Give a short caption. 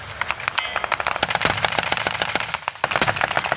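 Automatic machine-gun fire in long strings of rapid shots, broken by several short pauses.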